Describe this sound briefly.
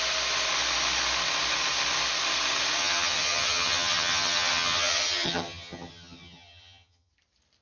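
Parkside 1400W electric chainsaw motor and chain running in bursts as the trigger is pulled.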